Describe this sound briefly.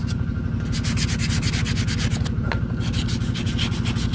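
Hand file rasping back and forth on a knife handle, a continuous scraping rub.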